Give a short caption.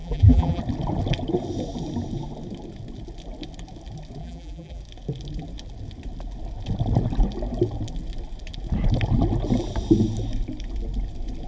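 Underwater ambience from a scuba diver's regulator.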